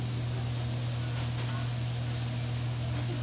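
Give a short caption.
Chicken, steak and shrimp sizzling steadily on a hot teppanyaki griddle, an even hiss over a steady low hum.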